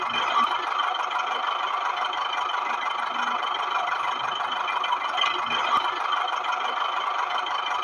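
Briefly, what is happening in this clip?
Steady mechanical running and rattling, like a small motor.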